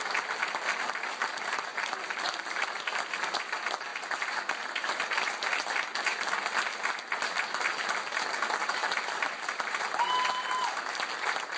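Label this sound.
audience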